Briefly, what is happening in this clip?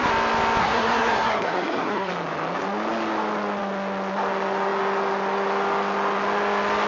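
Peugeot 106 GTi's four-cylinder engine on Jenvey individual throttle bodies, heard from inside the cabin, running hard at high revs on track.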